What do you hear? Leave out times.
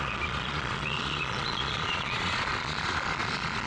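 Turbospoke bicycle exhaust buzzing as the bicycle rides toward the camera, its plastic sound card flapping against the wheel's spokes.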